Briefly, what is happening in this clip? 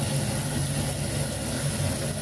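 Kitchen tap running into a stainless steel bowl of water in a sink, with leaves being swished and rinsed by hand in the water.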